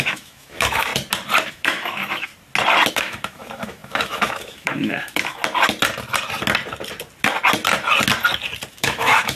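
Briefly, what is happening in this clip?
Fingerboard tricks on a wooden box and tabletop: repeated sharp clacks and knocks of the tiny deck and wheels landing and popping on wood, with metal scrapes of the board grinding along a metal rail.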